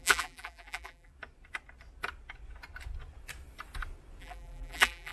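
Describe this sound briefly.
Irregular plastic clicks and rattles from a Toyota Prado's dashboard fascia being handled while its air vents are pushed out of their retaining clips.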